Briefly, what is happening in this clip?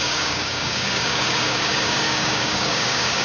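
Mytee Lite 8070 carpet extractor running steadily, its vacuum motor giving a constant rush with a steady hum.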